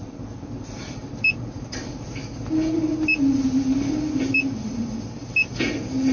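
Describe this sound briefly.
Short high-pitched touch-confirmation beeps from an aftermarket car head unit's touchscreen as menu items are tapped, about seven beeps at irregular intervals.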